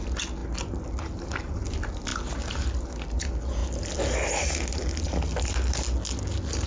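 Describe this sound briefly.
Close-miked eating of roasted duck: biting, crunching through the crisp skin and chewing, with many small clicks and smacks throughout.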